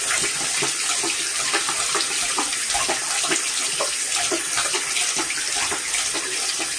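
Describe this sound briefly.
A bathroom tap running steadily into a sink while a thirsty Great Dane laps from the stream.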